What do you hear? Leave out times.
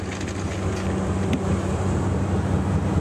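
Fintec 1107 mobile jaw crusher running under load on limestone: a steady engine drone with rapid clattering and knocking of rock in the feeder and jaws.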